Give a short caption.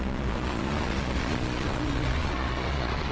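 Steady city traffic and road noise heard from a moving car, with a heavy low rumble of wind on the microphone.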